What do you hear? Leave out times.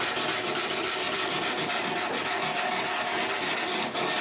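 Hand sanding along the edge of a wooden guitar body beside the binding, paper rubbing back and forth on the wood to clear a dark line left where masking tape stopped the sanding.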